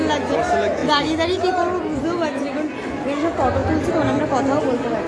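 People talking at once in a crowded, echoing hall: chatter of guests.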